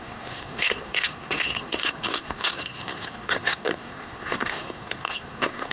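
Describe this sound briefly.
A small hand shovel scraping and digging into dry, crumbly soil.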